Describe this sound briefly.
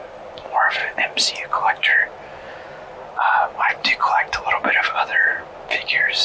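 A person whispering in short phrases with brief pauses, the words not made out.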